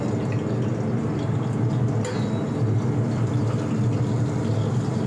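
Steady low hum and rushing noise of a commercial kitchen with its gas burners lit under the pans, and a faint click about two seconds in.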